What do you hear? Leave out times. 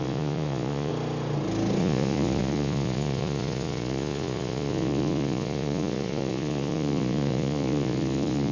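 Mini skid steer's newly fitted small engine running while the machine is driven about, its pitch stepping up and down repeatedly as the revs and load change.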